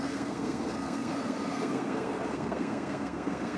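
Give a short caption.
Passenger coaches of a train hauled by an Alsthom diesel-electric locomotive rolling past close by, loud and steady.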